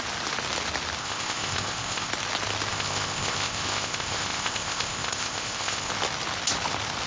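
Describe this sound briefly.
Steady rain falling on the tent, a dense even hiss of fine drop-ticks.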